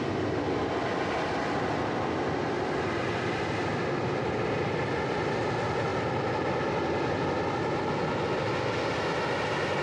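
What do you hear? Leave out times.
AV-8B Harrier II's Pegasus turbofan running steadily at hover thrust: a loud, even jet noise with many steady whining tones through it.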